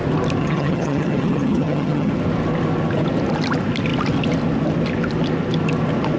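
Water lapping and splashing against a boat's hull, with small ticking splashes over a low steady rumble. It fades out near the end.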